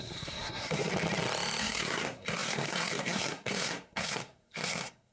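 Power driver running a #10 by 2-inch screw through a pipe flange into a wooden ceiling stud. It runs steadily for about two and a half seconds, then in several short trigger bursts as the screw is driven home.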